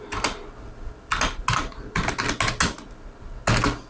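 Computer keyboard typing: faint, irregular keystrokes in short runs with brief pauses between them.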